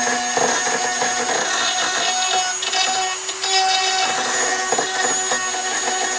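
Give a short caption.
Dremel rotary tool with a grinder tip running at speed, grinding old built-up glue out of a deep crevice in a wooden drawer. A steady high motor whine with scratchy grinding over it that changes as the tip bears on the wood.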